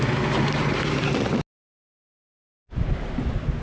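Rumbling, crackling noise of a camera being jostled inside a moving truck, over a steady low engine hum. It cuts off abruptly about one and a half seconds in; after about a second of dead silence a quieter outdoor rumble begins.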